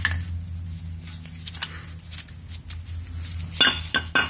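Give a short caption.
Steel wire brush scrubbing a brake caliper bracket clean, rapid scratchy strokes in spells.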